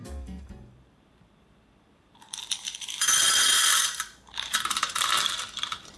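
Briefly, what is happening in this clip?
Chocolate couverture callets poured from a glass jar, clattering into a saucepan.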